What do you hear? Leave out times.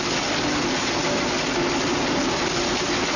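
Sawdust pellet production line running: a vertical pellet mill and belt conveyor make a loud, steady mechanical din with a constant hum underneath.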